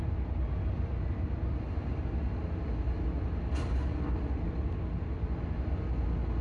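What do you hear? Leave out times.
Steady low engine rumble.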